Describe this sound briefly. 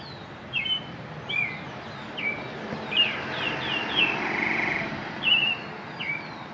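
Small birds chirping in the trees.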